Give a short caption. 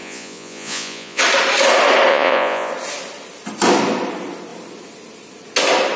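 Knocks and clatters from refrigerator parts being handled and set down.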